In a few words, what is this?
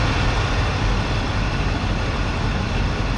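pickup truck engine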